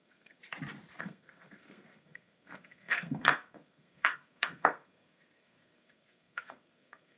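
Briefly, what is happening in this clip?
A cat pawing at a toy mouse under a closed door.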